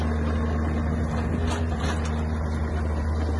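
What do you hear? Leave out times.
Takeuchi TB53FR mini excavator travelling on its rubber tracks, its diesel engine running with a steady low drone.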